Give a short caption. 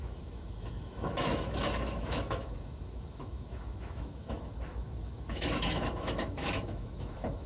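Metal wire-mesh grill grates clattering and scraping against the barbecue's bars as they are set in place, in three bursts of rattling.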